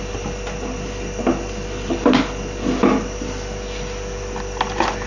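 Pressure cooker lid being fitted and closed: a handful of light metal clicks and knocks, the loudest a little over one and a half seconds in, over a faint steady hum.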